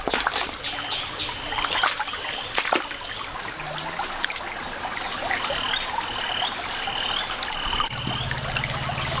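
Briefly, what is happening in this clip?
Water trickling and splashing, with many short splashes throughout.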